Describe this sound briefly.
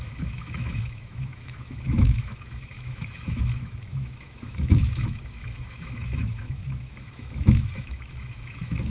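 Sliding-seat rowing boat being rowed steadily.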